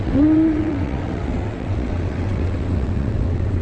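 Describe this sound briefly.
Steady road and engine noise heard inside the cabin of a moving car, with a constant low hum.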